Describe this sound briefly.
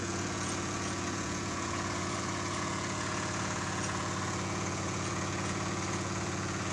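Small portable petrol water pump engine running steadily, driving water through a hose into the drill pipe of a hand-drilled borehole.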